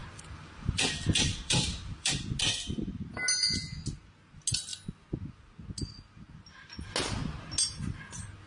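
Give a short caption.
Metal tools clinking and knocking on leaf-spring hardware.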